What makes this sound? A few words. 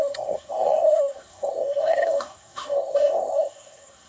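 spotted dove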